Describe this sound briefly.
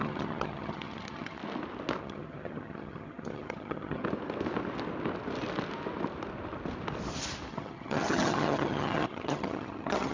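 Fireworks going off all around: a continuous crackle of many bangs and pops.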